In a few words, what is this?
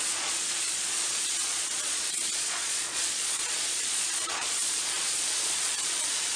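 pressure washer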